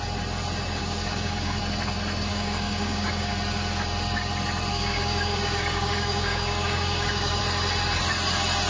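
KIRPY asparagus harvester running: a steady engine hum with machine noise over it, growing slowly louder.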